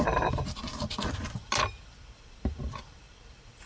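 A small knife cutting into an avocado on a plastic cutting board: a scratchy scraping for about a second and a half, then one sharp knock, with a fainter knock about a second later.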